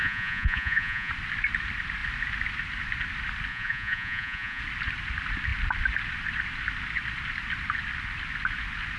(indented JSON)
{
  "title": "Medeniai, Lithuania. silent underwater",
  "date": "2018-07-08 17:10:00",
  "description": "hydrophones. always wanted to put hydros to this pond...surprise - almost no bug life underwater",
  "latitude": "55.49",
  "longitude": "25.69",
  "altitude": "167",
  "timezone": "Europe/Vilnius"
}